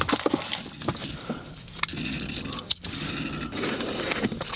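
A small cardboard parcel being slit open with a pocketknife: scratchy scraping of the blade through the tape and cardboard, amid many sharp clicks and rustling as the knife and box are handled.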